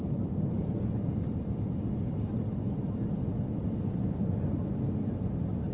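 Steady low rumble of a jet airliner's engines and rushing air, heard from inside the cabin at a window seat during the descent on final approach.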